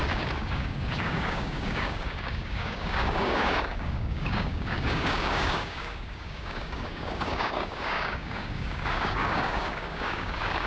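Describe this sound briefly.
Wind buffeting the microphone of a camera carried by a downhill skier, a heavy rumble throughout. Over it.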